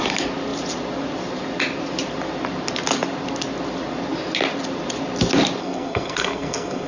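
A person eating, with scattered sharp mouth clicks and lip smacks as they chew, the loudest a little before five and a half seconds in.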